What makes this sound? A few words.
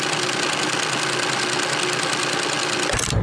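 mechanical rattle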